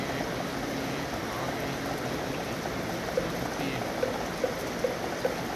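Steady rain falling. About halfway through, a wooden moktak begins an even beat of short knocks, about two and a half a second, marking time for Buddhist sutra chanting.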